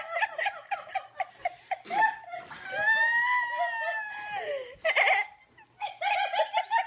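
People laughing hard, in quick high-pitched bursts of giggling. A long drawn-out high note rises and then falls away in the middle.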